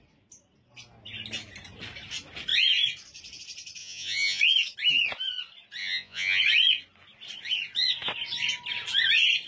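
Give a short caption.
A flock of budgerigars chattering and chirping in an aviary.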